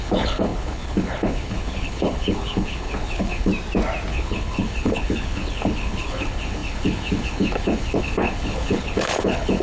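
Chickens clucking in short irregular calls, over a fast, even series of high chirps at about four or five a second. A brief loud noise comes near the end.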